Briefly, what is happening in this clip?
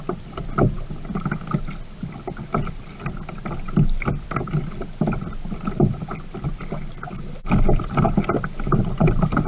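Viking Profish Reload sit-on-top kayak under way: water sloshes and splashes against the hull, with many irregular short knocks and splashes as it is paddled.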